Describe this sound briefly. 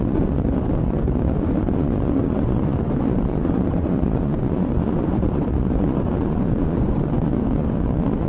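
Steady wind rush on the microphone with road and motor noise underneath, from riding a Honda ADV scooter at road speed.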